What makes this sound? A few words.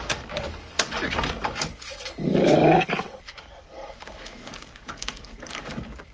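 dog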